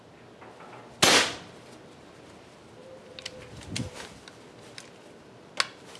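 Evanix Rainstorm II PCP air rifle with an Air-Superiority Huma regulator firing a single .25 caliber pellet: one sharp report about a second in, with a short ringing tail. A few light clicks follow, and a sharper click comes near the end.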